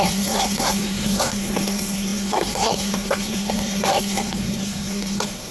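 Metal spatula scraping and knocking against an iron kadai of frying onions, with a faint sizzle. Under it, a steady hum from the idling Maruti Celerio's electric radiator fan, which cuts in now and then while the car stands running, winds down and stops about five and a half seconds in.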